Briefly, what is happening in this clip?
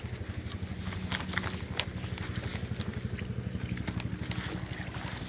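A steady low engine drone with a fast, even pulse, like a motor running in the distance, with a few faint clicks over it.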